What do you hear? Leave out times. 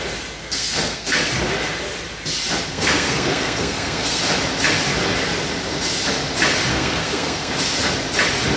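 Automatic snack pouch packing machine, with a multihead weigher, running steadily.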